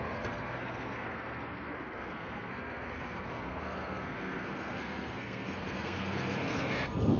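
Steady road-traffic noise from a busy multi-lane highway below, with the low hum of passing car and lorry engines. Near the end, a few low thumps of wind buffet the microphone.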